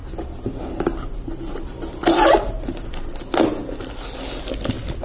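Cardboard shipping box being opened by hand: the taped top flaps pulled and torn apart, with two loud tearing rasps about two and a half and three and a half seconds in, among softer cardboard scrapes and rustles.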